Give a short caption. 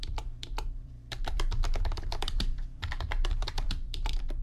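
Continuous typing on a backlit computer keyboard: a dense stream of key clicks and key-bottoming taps.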